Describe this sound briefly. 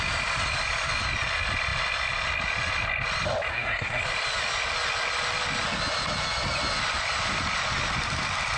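Radio-controlled toy construction trucks running: a steady mechanical whirr with a high whine that breaks off and resumes several times.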